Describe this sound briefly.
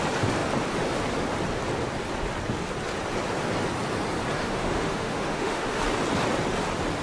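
Steady rushing noise at an even level, with no rise and fall of swells.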